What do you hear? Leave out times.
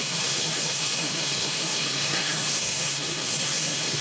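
Oxy-fuel brazing torch with a wrap-around Captain Hook tip burning with a steady, even hiss. It is heating a copper line into a compressor's brazing socket to braze the joint.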